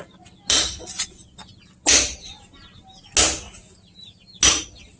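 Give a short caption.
Hand hammer striking a red-hot axe head on a small steel anvil.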